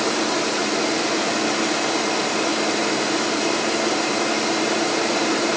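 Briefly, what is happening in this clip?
Hurco BMC 30 HT vertical machining center running under power.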